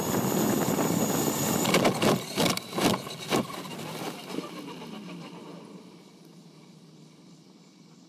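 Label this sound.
RC car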